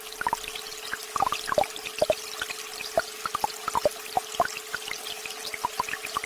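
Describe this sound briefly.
A steady, unbroken pure tone held over the soft trickle of a small stream, with many water drops plinking at uneven intervals.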